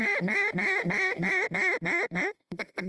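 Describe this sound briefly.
Mallard duck call blown by hand.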